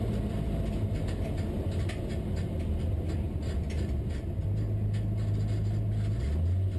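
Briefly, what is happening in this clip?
BMW M3 race car's engine heard from inside the cockpit, cruising at low revs.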